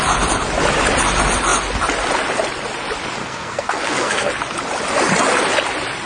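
Small sea waves washing onto a sandy shore, a steady hiss of surf that slowly fades, with one brief click about three and a half seconds in.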